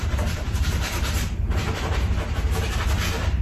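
Damp sponge rubbed around on a textured painted canvas: a faint, continuous scratchy rubbing that breaks off briefly about one and a half seconds in and again just before the end. A steady low hum runs underneath.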